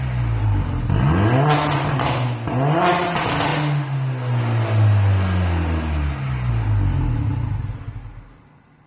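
Mercedes A45 AMG's turbocharged 2.0-litre four-cylinder revving through an Armytrix valvetronic exhaust. The engine note falls, then two quick blips climb and drop back. It winds down slowly again before the sound cuts off near the end.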